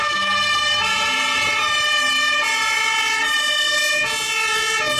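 German fire engine's two-tone siren, stepping back and forth between two pitches about once a second, starting and cutting off abruptly.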